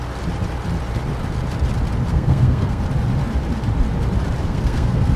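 Rainstorm ambience: a steady hiss of rain over a deep, continuous rumble that swells slightly in the middle.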